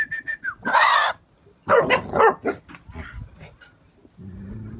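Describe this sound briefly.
Gaddi dog puppies barking and growling in play, in short separate bursts.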